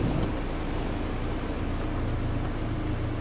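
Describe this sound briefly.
Steady low rumble and hiss of wind and rough surf, heard from inside a vehicle.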